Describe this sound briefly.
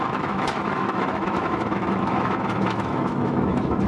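Subaru Impreza rally car's turbocharged flat-four engine running hard under load as heard inside the cabin, the pitch shifting with gear changes, over loud road noise. Many sharp clicks and knocks run through it.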